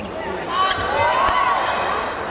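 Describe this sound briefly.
Badminton rally: a few sharp racket hits on the shuttlecock.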